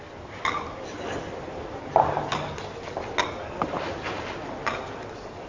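Irregular sharp wooden knocks, about half a dozen, as wooden bolos (skittles) are stood back up in the pin frame of a bolo palma alley. The loudest knock comes about two seconds in, over a faint indoor hall background.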